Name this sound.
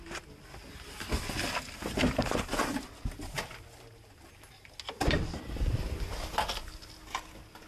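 workshop clatter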